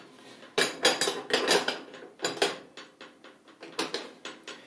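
Stainless steel wire pan-support grid and burner caps of a small Parker marine gas cooker clinking and rattling as they are handled. The sound is a run of sharp metal clicks and clatters.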